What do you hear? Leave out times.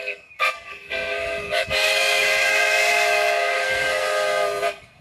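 Steam locomotive No. 1919's chime whistle blowing several notes together in blasts.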